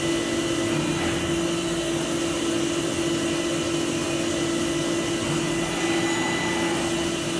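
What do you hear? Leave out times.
CNC milling machine cutting a metal block with an end mill under coolant jets: a steady machining hum with a constant low tone from the spinning spindle and cut.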